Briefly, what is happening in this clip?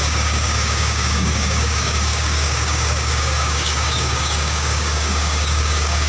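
A steady low mechanical hum, like an engine running, with faint voices in the background.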